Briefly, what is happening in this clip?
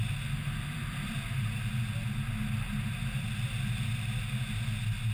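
Wind rushing over the camera microphone during tandem paraglider flight: a steady low rumble with a hiss above it.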